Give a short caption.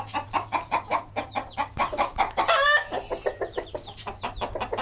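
Chickens clucking continuously while a rooster crows several times.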